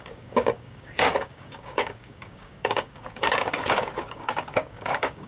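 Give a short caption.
Irregular clicks, knocks and rattles of a hard plastic Bruder John Deere 7930 toy tractor being handled, its parts moved and set down.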